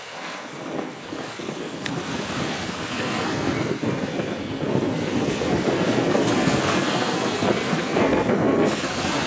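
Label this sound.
ocean waves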